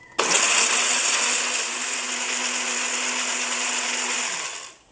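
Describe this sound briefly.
Black+Decker countertop blender running, puréeing chilies, onion, garlic and lemongrass with water into a curry paste.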